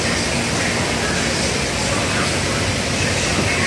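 Steady rushing of water circulating and bubbling through a bank of saltwater aquarium tanks.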